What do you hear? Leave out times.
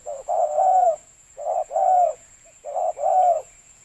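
Spotted doves cooing over and over: short rolling coo phrases follow one another closely, with brief pauses between runs.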